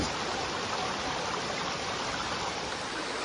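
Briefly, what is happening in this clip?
Shallow creek running over rocks: a steady rush of flowing water.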